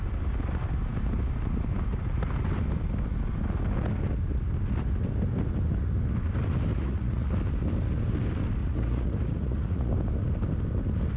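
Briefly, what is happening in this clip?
Wind rushing over the microphone of a moving motorcycle, steady and loud, with the engine running underneath.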